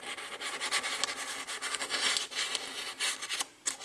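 Scraping and rubbing as something thin is run around the voice coil gap of an Altec Lansing Valencia woofer to clear out debris, with a short pause near the end.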